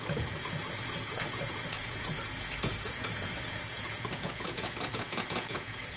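A metal utensil whisking a thin batter of egg, flour and milk in a glass bowl, with quick clicks against the glass that come thicker about halfway through.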